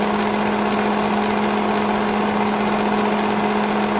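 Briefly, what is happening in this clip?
Gold 'N Hot Elite commercial bonnet hair dryer running on low fan and low heat. Its blower gives a steady rush of air over a constant motor hum.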